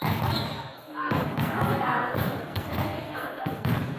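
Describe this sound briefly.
Volleyballs being struck and bouncing off a sports-hall floor in many irregular sharp knocks, mixed with players' voices, ringing in a large hall.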